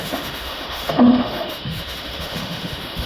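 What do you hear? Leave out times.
A cloth rubbing and wiping over car body panels.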